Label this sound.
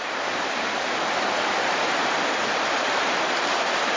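ocean waves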